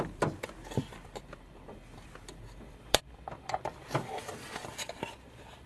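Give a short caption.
Small sharp plastic clicks, taps and scrapes at irregular intervals as a screwdriver pries red plastic retainer clips out of a hard plastic windshield-cover housing. Hands handle the plastic parts.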